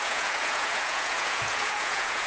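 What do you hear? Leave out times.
Audience applauding, a steady clatter of many hands.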